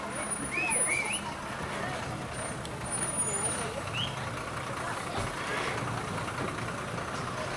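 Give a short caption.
Heavy Ashok Leyland truck's diesel engine running as it drives off along a rough track.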